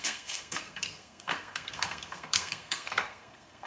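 Red steel floor jack and wooden caster-wheeled engine cradle being maneuvered into place together on a concrete floor: a run of irregular metallic clicks, knocks and rattles.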